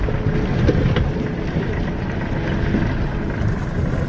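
Outboard motor running steadily at low speed, with wind on the microphone.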